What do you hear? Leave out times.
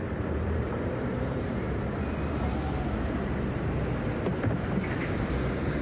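Street traffic: car engines running with a steady low hum under an even wash of road noise.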